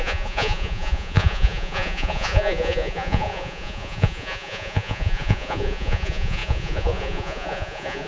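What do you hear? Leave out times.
A football being kicked and bouncing on a dirt court during a futnet (nohejbal) rally: a string of single sharp thuds, irregularly spaced, with players shouting between them.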